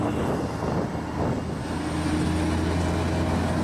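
Road traffic passing: cars go by, then a tractor-trailer truck hauling a shipping container approaches, its low engine drone building over the second half.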